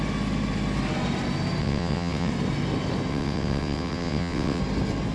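A vehicle engine running steadily at a constant pitch.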